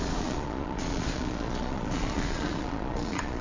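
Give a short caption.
Pneumatic machine on a panettone cooling line, where needles skewer each cake: compressed air hisses steadily and breaks off briefly now and then, over a steady machine hum, with a few sharp clicks.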